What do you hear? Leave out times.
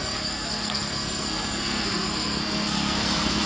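Steady high-pitched drone of forest insects, with a few faint clicks.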